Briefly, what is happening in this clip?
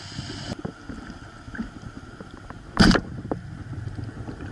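Underwater sound of a boat engine: a steady drone heard through the water.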